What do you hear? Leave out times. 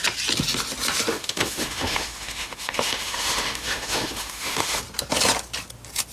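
Paper stickers being peeled from their backing sheet and pressed onto a planner page.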